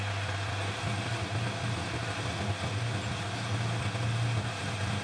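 Homemade metal lathe running, its motor and spindle turning a long round bar in the chuck with a steady hum.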